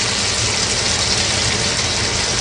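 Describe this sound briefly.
Raw chicken thighs sizzling in hot oil in a cast-iron skillet.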